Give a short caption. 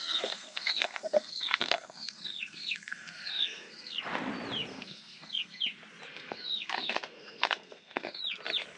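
Chickens calling.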